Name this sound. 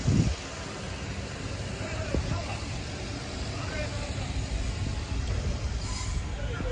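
wind noise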